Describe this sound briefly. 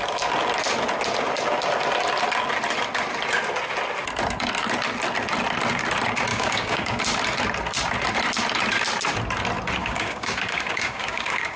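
Several balls rolling and rattling along a plastic marble run of TrixTrack wave slopes, rain gutters and clear pipes. It is a continuous rolling rumble laced with many quick small clicks.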